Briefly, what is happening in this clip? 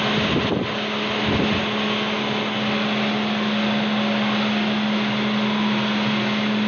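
Horizontal band saw running with a steady machine noise and hum.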